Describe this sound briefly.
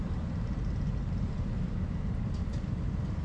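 Steady low rumble of outdoor street and traffic noise, with a couple of faint clinks of a steel ladle against a steel soup pot.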